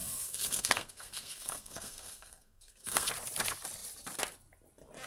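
Rustling and scraping handling noise with scattered clicks, in two bouts: one at the start and another about three seconds in.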